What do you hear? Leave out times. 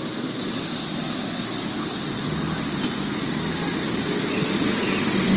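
Wind and road noise of a bicycle ride along a city street, with car traffic, under a steady high-pitched drone.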